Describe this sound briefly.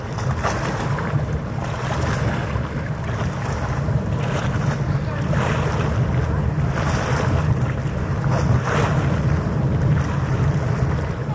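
Wind buffeting the microphone over harbour water lapping at the shore.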